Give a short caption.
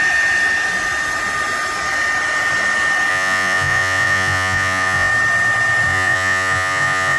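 SEEKONE 350 W mini heat gun running: a steady rush of blown air with two steady high whining tones from its fan motor.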